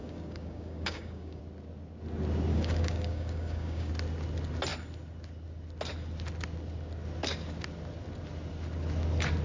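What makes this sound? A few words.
engine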